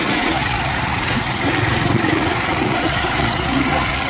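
Motorcycle engine running steadily while the bike rides slowly over a rough dirt trail, heard from on the bike.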